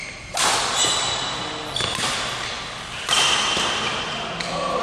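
Badminton rally in a sports hall: shoes squeaking on the court floor, with a sharp racket strike on the shuttlecock about two seconds in.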